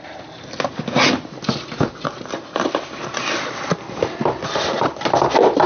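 Cardboard packaging being handled and opened, with scattered scrapes, taps and light rustling; the loudest knocks come near the end.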